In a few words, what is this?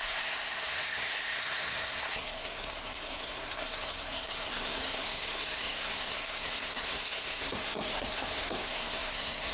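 frying pan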